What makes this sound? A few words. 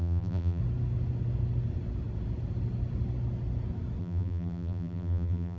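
rumble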